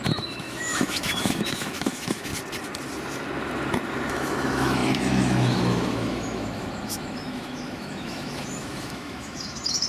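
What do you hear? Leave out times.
Outdoor roadside ambience.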